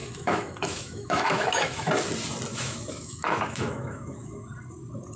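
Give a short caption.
A metal ladle scraping and clinking against a kadhai as onions, garlic, green chillies and peanuts are stirred, sizzling in hot oil.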